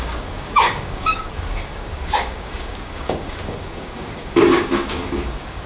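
Small dog giving several short yips and barks while playing, the loudest about four and a half seconds in.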